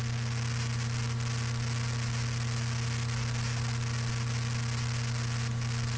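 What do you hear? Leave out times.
Steady electrical hum from a microphone recording with noise suppression switched off, with a faint crackle like analog radio static.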